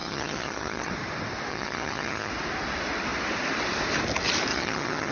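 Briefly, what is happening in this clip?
Sea waves breaking and foaming in the surf around a microphone held just above the water, with wind buffeting the microphone.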